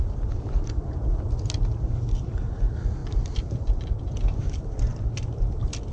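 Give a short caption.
Wind buffeting the microphone in a steady low rumble, with scattered clicks and taps from handling a fishing rod, reel and line.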